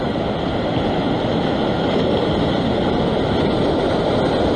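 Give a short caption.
Ocean surf breaking and washing across a flat rock shelf, a steady rush of water that swells louder a few times as bigger waves come in.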